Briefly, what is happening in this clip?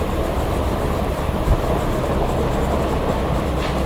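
Loud, steady low rumbling background noise with no clear events in it.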